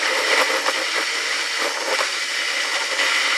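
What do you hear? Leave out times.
Road and wind noise heard inside a moving car.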